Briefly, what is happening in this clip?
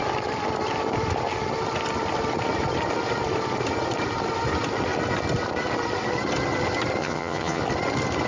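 Magic Mobility Extreme X8 four-wheel-drive electric power wheelchair driving over a gravel track: a steady whine from its motors and gearboxes, with tyres crunching and clicking on loose stones.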